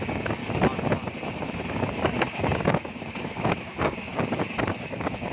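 Moving vehicle running along, with a steady rumble and wind on the microphone and frequent irregular rattles and knocks.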